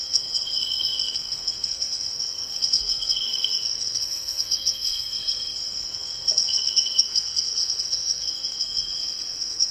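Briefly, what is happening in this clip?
Chorus of insects such as crickets: a dense, steady high trill.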